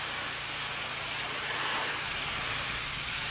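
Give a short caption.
Pressure washer water jet hissing against paving, steady.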